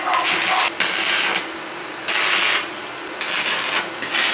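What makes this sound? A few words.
angle grinder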